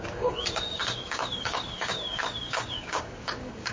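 A spectator clapping steadily, about three claps a second, with a long high whistle over the first part.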